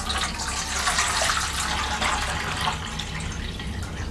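Water poured in a steady stream from a small metal pot into a steel bowl, splashing against the metal, easing off a little near the end.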